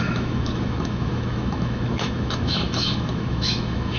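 Mini flathead screwdriver prying and scraping under a corroded metal battery contact in a plastic battery compartment: faint scratches and a few light clicks, the sharpest about two seconds in, over a steady low hum.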